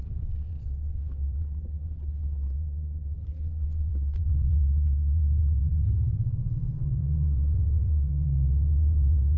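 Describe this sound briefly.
Cadillac DeVille's Northstar V8 through a Thrush aftermarket exhaust with the resonator deleted, droning steadily while cruising, heard from inside the cabin.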